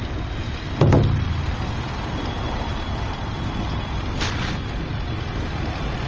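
Street traffic and road rumble heard from a moving bicycle, a steady low noise with a loud thump about half a second in and a short hiss later on.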